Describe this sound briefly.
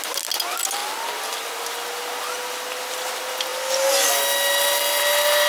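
Hand-cranked bead roller working a 3-inch steel exhaust tube.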